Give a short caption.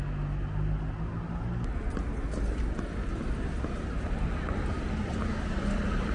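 Busy city street traffic noise.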